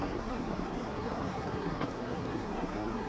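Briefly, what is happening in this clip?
Steady rush of a river flowing over stones.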